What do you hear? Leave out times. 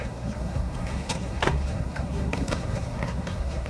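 Plastic ice-fishing tip-up being handled.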